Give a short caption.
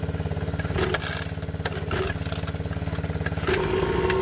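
Small 50cc engine of a children's mini motocross bike running after a cold start. It idles steadily.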